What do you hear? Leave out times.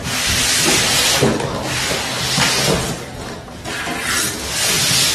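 Cardboard box being handled: rubbing and scraping of cardboard that rises and falls in several swells.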